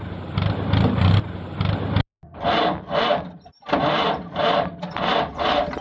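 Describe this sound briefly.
Tractor engine running steadily, its pitch stepping up and down.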